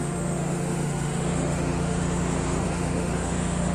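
A motor running steadily, a low even drone whose deepest rumble thickens about a second in.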